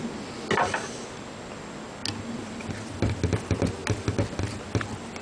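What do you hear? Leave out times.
Screwdriver driving screws back into a side-by-side shotgun's action: irregular small metallic clicks and taps, a few of them louder, as the screws are turned and the gun is handled on the bench.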